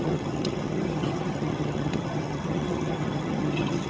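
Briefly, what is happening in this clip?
Steady low mechanical hum.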